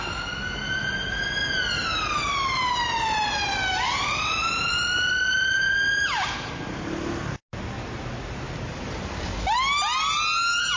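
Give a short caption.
UK ambulance and police van sirens, switching between the slow rising-and-falling wail and the rapid yelp, at times two sirens overlapping.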